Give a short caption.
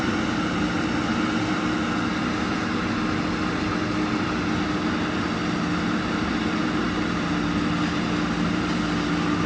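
JCB 3DX backhoe loader's diesel engine running steadily at a constant pitch while the backhoe digs in the riverbed.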